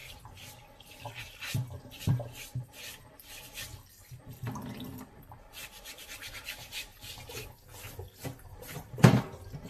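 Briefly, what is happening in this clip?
Tap water running and splashing into a stainless steel sink while a whole sea bass is rubbed and rinsed by hand. Scattered knocks against the sink.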